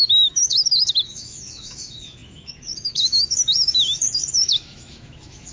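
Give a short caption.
Cikrak daun (blerengan), a caged leaf warbler, singing hard.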